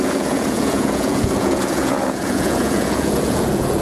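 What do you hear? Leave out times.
Helibras AS350 Esquilo police helicopter running at close range: a steady rotor and turbine din with a high turbine whine that climbs slowly in pitch as it powers up to lift off.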